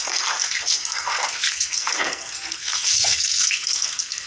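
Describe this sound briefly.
Water splashing and dripping off a wet cat being washed by hand over a wire cage, with many short irregular splashes and a few longer spells of pouring water.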